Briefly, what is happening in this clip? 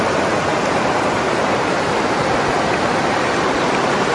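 Shallow river running over rocks and small riffles: a steady rush of moving water.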